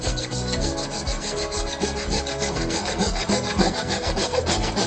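Orange PVC pipe being scraped by hand, a steady back-and-forth rubbing and rasping on the plastic.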